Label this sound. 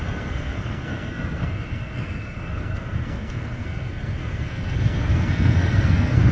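motorcycle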